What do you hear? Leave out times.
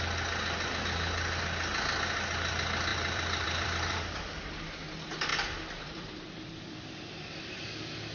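YTO EF804 tractor's diesel engine running steadily.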